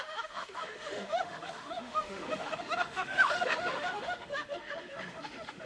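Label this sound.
audience laughter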